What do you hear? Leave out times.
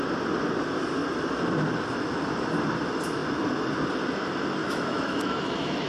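Daegu Metro Line 2 subway train running through a tunnel, heard from inside the car: a steady noise of wheels on rails and air, with a few faint high ticks.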